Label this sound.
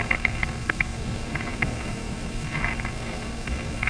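kayak paddle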